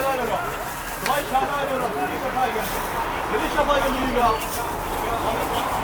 One of busy Turmstraßes most noticeable sounds
Berlin, Germany, 21 September 2011